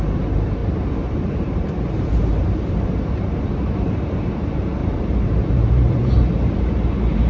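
Road noise inside a moving car's cabin: a steady low rumble that gets a little louder about five and a half seconds in.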